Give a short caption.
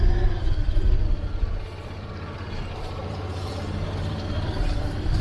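Side-by-side utility vehicle's engine running on the move, with two louder spells of low rumble.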